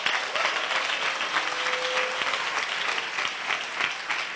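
A congregation applauding: steady clapping from many hands.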